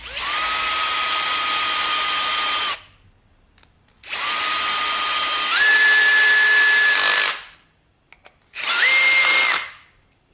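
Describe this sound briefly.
Makita 18 V cordless drill running in three bursts of steady whine.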